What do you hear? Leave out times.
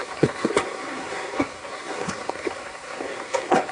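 Hand rummaging through cloth packed in a case.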